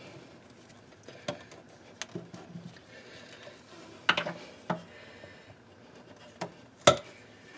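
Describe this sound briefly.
Hands and a small metal tool working a coax cable free and pulling it back through a hole in a wooden desk panel: scattered clicks, knocks and rubbing on wood.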